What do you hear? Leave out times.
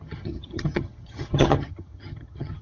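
Screwdriver prying at the plastic gear lever surround trim of a Mazda CX-3's centre console: scattered clicks, scrapes and knocks of hard plastic.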